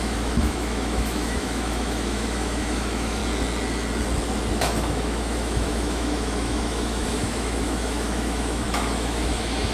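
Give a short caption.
Steady whirring of a fan-like machine, with a few light clicks and knocks.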